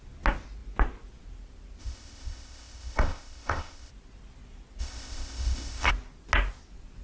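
Tok sen massage: a wooden mallet striking a wooden peg held against the body, in three pairs of sharp knocks. The two strikes of each pair come about half a second apart, and the pairs come about two and a half seconds apart.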